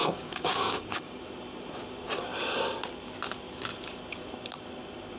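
Plastic SIM card carrier being handled and flexed between the fingers: a short rustle at the start, a softer one midway, and a few sharp clicks and ticks as the card is bent to press the nano SIM out of its frame.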